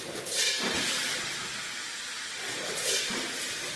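Vertical pouch packing machine running through its bagging cycle, with a sharp hiss of air twice, about two and a half seconds apart, over a steady mechanical clatter.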